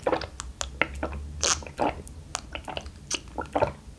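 Close-miked gulping of iced barley tea from a glass: a quick series of swallows with wet mouth clicks, about four a second.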